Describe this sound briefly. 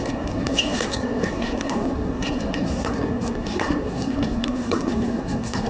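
Pickleball paddles hitting a hard plastic pickleball back and forth in a rally.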